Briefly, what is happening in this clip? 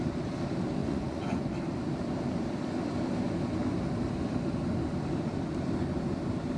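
Steady, even roar inside a jet airliner's cabin: engine noise and rushing air heard from a window seat over the wing, on final approach with the flaps extended.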